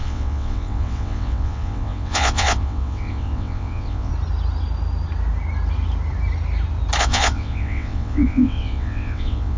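Canon EOS 5D Mark IV shutter firing in two short bursts of about three frames each, some five seconds apart, with faint bird chirps in the background.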